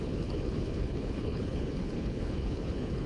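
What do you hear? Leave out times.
Wind rushing over the microphone of a camera mounted on a sport motorcycle's fairing at road speed, a dense low rumble with the bike's engine humming faintly underneath. The sound dips briefly a few times.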